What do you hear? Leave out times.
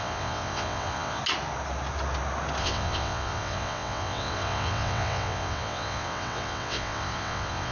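Scattered sharp clicks and taps of tools and parts being handled on an outdoor air-conditioner unit under service.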